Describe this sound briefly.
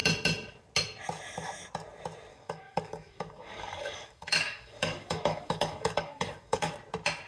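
Spoon clinking and scraping against a mixing bowl while stirring cupcake batter, in runs of quick taps broken by brief pauses.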